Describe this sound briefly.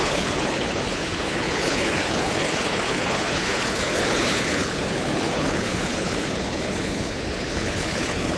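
RS-25 liquid-hydrogen rocket engine firing on a test stand: a steady, unbroken rushing noise, heard at a distance.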